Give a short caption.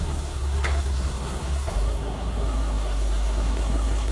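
Diesel engine of a wheeled excavator running steadily as it hauls an overturned truck upright.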